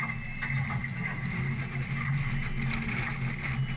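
Boat engine running steadily, a low hum, with a few faint scattered taps and knocks on the boat.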